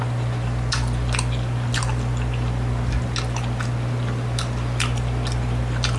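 Close-miked chewing of a mouthful of sushi: soft, wet mouth clicks and smacks at irregular moments over a steady low hum.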